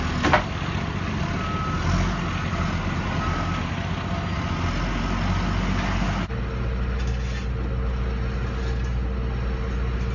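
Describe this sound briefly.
Backhoe loader's diesel engine running steadily.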